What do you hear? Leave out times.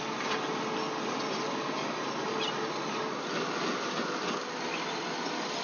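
Steady mechanical running noise of workshop machinery, with a few faint light clicks.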